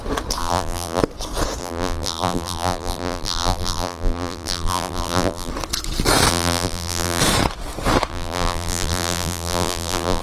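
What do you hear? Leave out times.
Close-miked biting and chewing of refrozen freezer frost chunks: dense, crisp crunching and crackling throughout.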